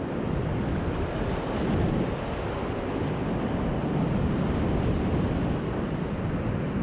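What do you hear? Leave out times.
Rushing whitewater of river rapids and a waterfall, a steady loud roar of water close to the microphone.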